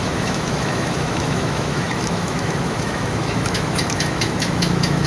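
Hand squishing pork pieces through a wet marinade in a stainless steel bowl, with a few soft wet clicks in the second half, over a steady background hiss and low hum.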